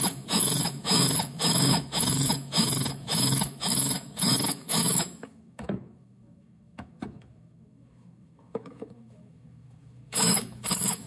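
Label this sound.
tool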